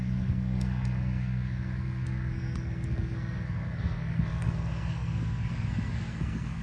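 A steady low engine hum, its pitch dipping slightly about halfway through.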